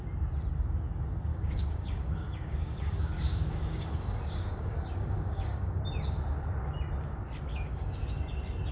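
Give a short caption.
Birds calling and chirping.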